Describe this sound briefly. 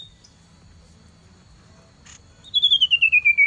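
Male common iora singing.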